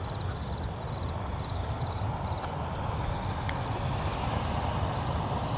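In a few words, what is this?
cricket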